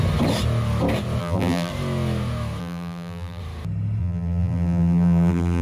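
A Jeep Wrangler JK's swapped-in 6.2-litre LS3 V8, through a Magnaflow exhaust, is revved in about four quick blips, then settles back down. About halfway through, the engine note changes to a steady rise as the Jeep accelerates up the road.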